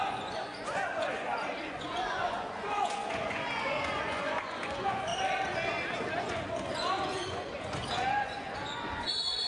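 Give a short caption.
Basketball being dribbled on a hardwood gym floor during live play, with the shouts and chatter of players and spectators running throughout, echoing in the large gymnasium.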